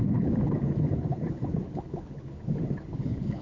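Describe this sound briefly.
Scuba diver's exhaled bubbles from the regulator, a bubbling rumble heard underwater.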